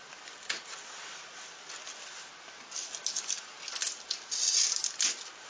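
Kitchen scissors snipping: a sharp snip about half a second in and a louder one near the end, with crinkly rustling of a plastic bag and a mesh net in between.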